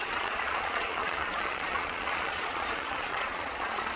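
Crowd applauding steadily, a dense clapping.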